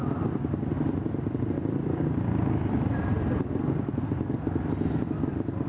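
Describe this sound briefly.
Grass track racing motorcycle engines running steadily.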